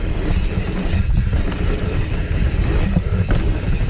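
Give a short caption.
Wind rushing over the camera microphone and knobby tyres rolling over a dirt trail as a 2016 Specialized Stumpjumper Comp 6Fattie mountain bike is ridden, with a few sharp knocks from the bike over bumps.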